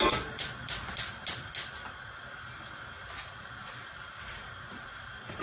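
Gas hob's spark igniter clicking rapidly, about three clicks a second, as the burner is lit; the clicking stops about one and a half seconds in.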